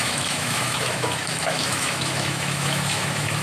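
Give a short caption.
Small pieces of wheat-and-mushroom mock chicken deep-frying in hot oil in a steel pot, being fried until crisp.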